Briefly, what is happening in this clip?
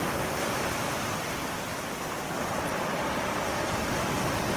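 Small surf washing in and out over a shell-covered shoreline: a steady wash with several swells.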